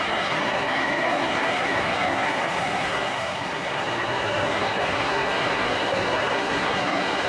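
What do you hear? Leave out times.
Siemens Desiro electric train pulling out of the platform and gathering speed.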